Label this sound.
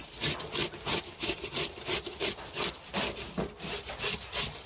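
fish scaler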